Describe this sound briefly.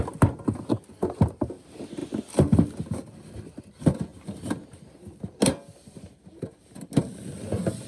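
Clear plastic shrink wrap crinkling as it is pulled off a cardboard trading-card box.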